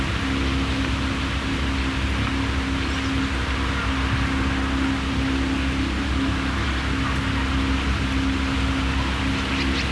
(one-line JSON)
{"title": "Havelberg, Germany - ein motorboot faehrt vorbei", "date": "2016-09-11 16:05:00", "latitude": "52.80", "longitude": "12.20", "altitude": "26", "timezone": "Europe/Berlin"}